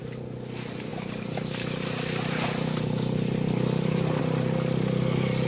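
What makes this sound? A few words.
boat engine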